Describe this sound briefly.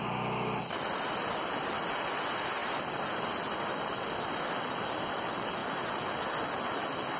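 PrimeWeld plasma cutter at 45 amps cutting through a steel I-beam.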